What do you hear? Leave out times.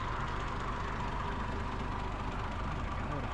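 A large coach bus driving away with its engine running.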